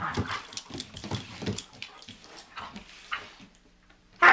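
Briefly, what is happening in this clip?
A Doberman and a Belgian Malinois play-fighting: a dense run of barks and growls mixed with scuffling and claws clicking on a hard floor.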